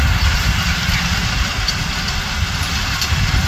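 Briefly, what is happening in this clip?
Compact tractor engine running steadily while it pulls a rotary tiller through the soil, the rumble swelling and easing as it works.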